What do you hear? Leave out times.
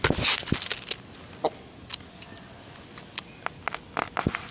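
Irregular sharp clicks and knocks of handling noise as the ceiling fan is switched on.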